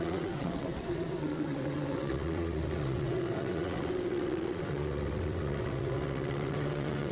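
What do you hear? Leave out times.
Cummins ISL-G natural-gas engine and Allison B-400R transmission of an Orion VII NG CNG bus, heard from inside the passenger cabin while the bus is under way. The engine's pitch shifts up and down in several steps as the bus changes speed.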